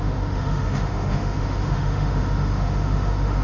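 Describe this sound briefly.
Steady low mechanical hum and rumble with several constant tones, and a few faint clicks.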